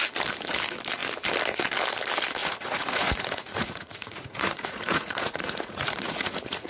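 Plastic snack bag of Chex Mix Muddy Buddies crinkling as it is handled and pulled open at the top.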